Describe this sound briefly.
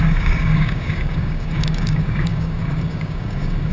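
A quad's engine idling steadily.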